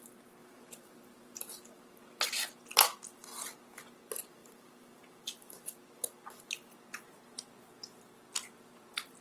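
Close-miked person chewing and biting food, mukbang style: a cluster of louder bites about two and a half seconds in, then regular chewing clicks about one to two a second.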